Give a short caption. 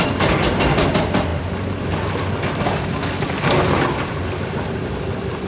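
Kobelco excavator's hydraulic rock breaker hammering rock.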